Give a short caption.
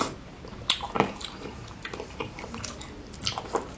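Close-miked eating: biting and chewing crab meat coated in thick Padang sauce, with wet mouth sounds and sharp clicks, and a few louder bites spread through.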